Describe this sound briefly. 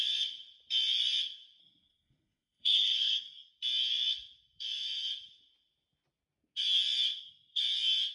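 Fire alarm horn-strobes sounding the temporal-three evacuation signal.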